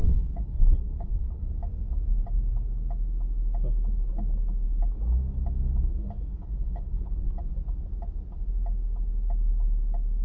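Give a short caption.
Low rumble of a vehicle heard from inside the cabin.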